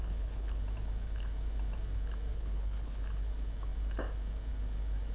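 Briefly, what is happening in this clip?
A steady low hum, the loudest thing throughout.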